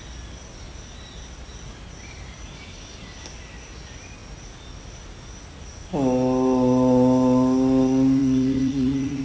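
A man's voice chanting one long held note of a mantra. It starts abruptly about six seconds in, over a faint steady background, and is held for about three seconds.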